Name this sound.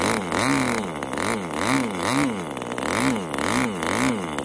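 model engine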